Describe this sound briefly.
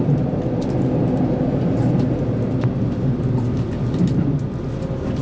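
Diesel passenger train heard from inside the carriage while running, a steady rumble and whir of engine and wheels on the rails.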